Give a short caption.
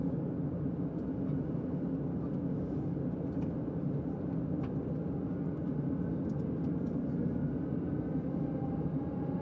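Steady rumble of a commuter electric train running on the rails, heard from inside the carriage, with a few faint clicks.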